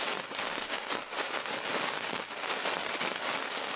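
Sparkler burning: a steady hiss dotted with many small, sharp crackles.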